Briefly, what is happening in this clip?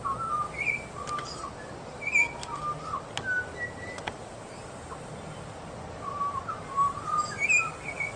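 Young Australian magpie calling and warbling: a string of short chirping notes, some gliding up and down.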